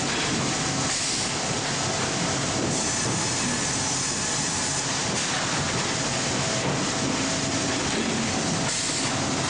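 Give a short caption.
Sawmill log-processing machinery running: a steady, loud mechanical din with a hissing top end as logs feed along roller conveyors into the machines.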